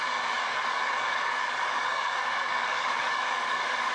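Handheld electric heat gun blowing steadily, a constant whooshing hiss, held point blank to heat vinyl wrap film.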